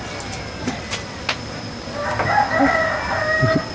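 A rooster crowing once, starting a little over two seconds in and lasting about a second and a half, with a few sharp clicks before it.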